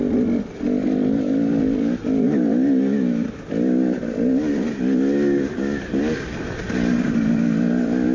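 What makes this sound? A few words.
dirt bike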